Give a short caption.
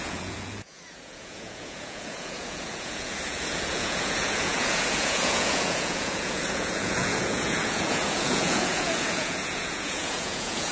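Small Black Sea waves breaking and washing up on a sandy shore, with wind buffeting the microphone.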